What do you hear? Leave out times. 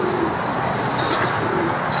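Feral pigeons cooing over and over, low and wavering, with small birds chirping high above and a steady rush of water underneath.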